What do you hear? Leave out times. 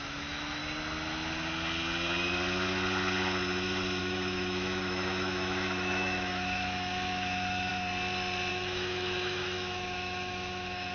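Electric KDS Agile 5.5 RC helicopter's motor and main rotor spooling up.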